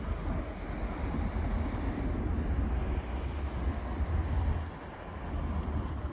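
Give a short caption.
Railway wheels squealing on the track as rail vehicles move through a freight yard: several thin, high, wavering squeal tones over a heavy low rumble.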